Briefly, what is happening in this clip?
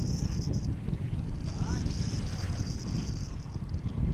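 A vehicle travelling along a road, with a heavy, uneven low rumble of wind and road noise on the microphone.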